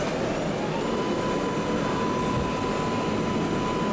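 New York City subway train running, a loud steady rumble of wheels and car noise. A steady high whine comes in about a second in and holds.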